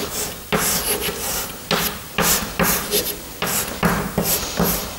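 Chalk writing on a chalkboard: faint sharp taps and short scratches as the letters are drawn, about two strokes a second.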